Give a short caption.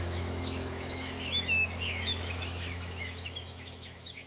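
Birdsong soundtrack: many short, quick chirps over a low steady hum.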